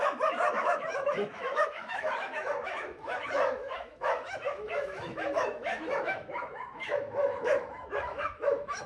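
Many shelter dogs barking at once, a continuous chorus of overlapping barks.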